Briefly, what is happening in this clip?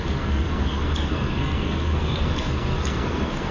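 Steady low hum of room noise with scattered small clicks and mouth smacks from two people eating rice and curry with their fingers off plates.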